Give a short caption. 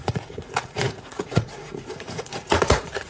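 Small knife slitting the packing tape on a cardboard shipping box, with scattered short scrapes and taps.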